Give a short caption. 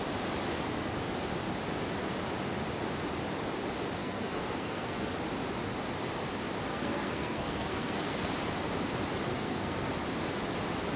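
Big ocean surf breaking, heard as a steady wash of noise with no single crash standing out.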